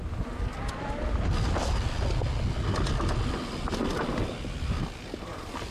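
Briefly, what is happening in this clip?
Mountain bike riding along a dirt trail: a steady rumble of tyres and rushing air, with frequent sharp clicks and rattles from the bike.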